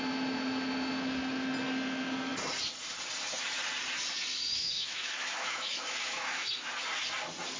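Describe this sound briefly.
CNC milling machine running with a steady whine while a tapered end mill slowly cuts tapered holes in an index plate, with faint regular ticks.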